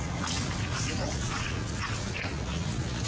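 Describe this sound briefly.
Long-tailed macaques making short, scattered calls and rustling sounds at irregular moments, over a steady low background hum.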